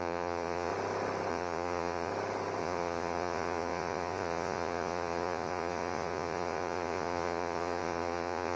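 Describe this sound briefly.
Mercedes-Benz MB-trac 1100 turbo tractor's OM366A turbo-diesel six running under way, heard close to the exhaust stack.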